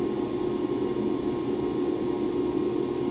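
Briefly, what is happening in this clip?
Bead-blasting cabinet in use: a loud, steady hiss of compressed air and blasting media striking a small steel bracket, with a steady hum underneath.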